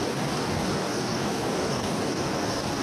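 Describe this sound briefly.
Steady rush of a narrow mountain stream running white over rocks.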